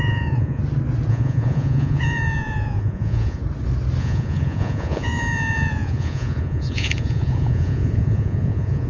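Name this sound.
cat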